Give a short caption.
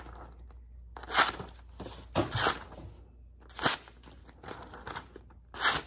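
Forged railroad spike knife cutting a sheet of lined notebook paper: a series of short paper rips and rustles, about five of them sharp and loud. The paper tears and snags rather than slicing cleanly, which the knife's maker puts down to his own poor cutting technique, not the blade's sharpness.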